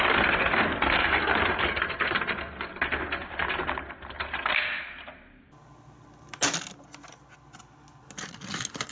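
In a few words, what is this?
toy playset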